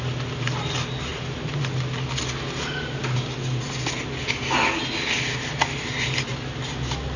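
Banana leaf rustling with scattered faint crinkles and ticks as it is rolled and folded by hand into a cone, over a low steady hum.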